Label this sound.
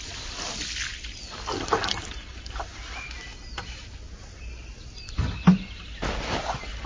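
watering can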